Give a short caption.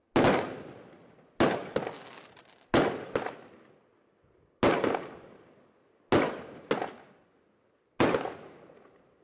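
Bonfireworks 'Earthquake' firework firing shot after shot.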